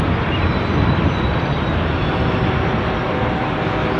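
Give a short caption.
Freight train cars rolling past with a steady low rumble.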